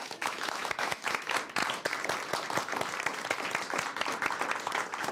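A small seated group applauding, many hands clapping in a dense steady patter that starts a moment in.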